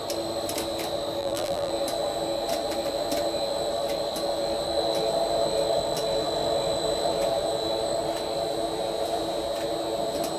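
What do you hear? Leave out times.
Biodegradable cast-film extrusion line running: a steady mechanical hum of motors and drives with a constant high-pitched whine and scattered light clicks.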